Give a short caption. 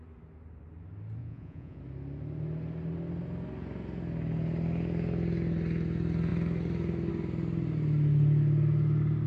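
Engine of a passing vehicle.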